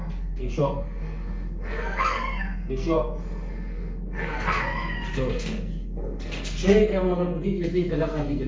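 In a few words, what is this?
human groan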